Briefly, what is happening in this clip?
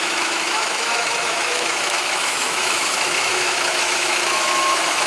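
Yale forklift engine running steadily, with a low hum that comes and goes.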